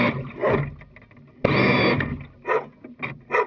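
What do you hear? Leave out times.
Radio-controlled model boat's motor running, heard from on board with water rushing past the hull.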